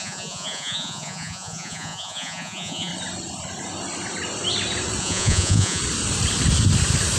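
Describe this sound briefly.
Outdoor ambience: scattered short bird chirps over a faint insect hiss.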